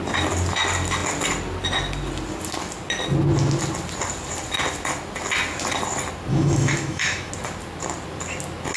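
Metal spoon stirring and scraping a thick paste of date-seed powder and castor oil in a small ceramic bowl, with irregular clinks of the spoon against the bowl and a sharper clink near the end.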